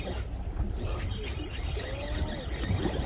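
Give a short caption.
Wind buffeting the microphone over choppy sea water splashing against a concrete seawall, an uneven steady rumble and hiss.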